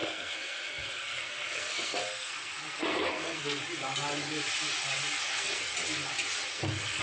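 Dried shrimp frying in onion-tomato masala in a karahi, sizzling steadily while a metal spatula stirs and scrapes the pan. There are louder metal clatters about two and a half seconds in and again near the end.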